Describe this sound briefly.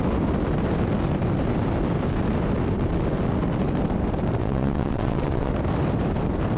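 Freefall airstream blasting over the camera's microphone: a loud, steady rush of wind noise with no letup.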